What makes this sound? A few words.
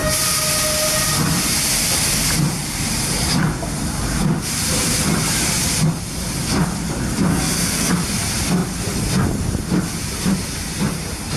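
steam locomotive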